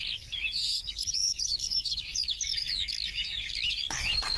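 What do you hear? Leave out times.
Birds chirping: many short rising and falling calls overlapping.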